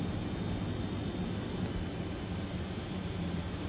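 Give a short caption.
A C-130 Hercules's four turboprop engines running in a steady, even drone, heard from inside the cockpit.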